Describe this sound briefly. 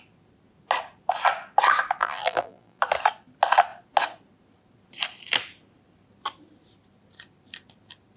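Plastic toy utensils scraping and clacking against plastic toy pans, in several bursts of quick strokes with quiet gaps between.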